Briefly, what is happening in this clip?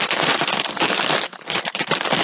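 Crinkly packaging rustling and crackling in quick bursts as yarn skeins are handled and pulled out of their wrapping.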